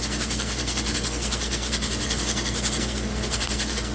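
Ground pepper shaken from a shaker onto raw fish steaks in a steel bowl: faint, rapid, evenly spaced ticking that stops near the end, over a low steady hum.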